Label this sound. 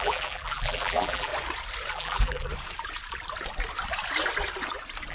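sea waves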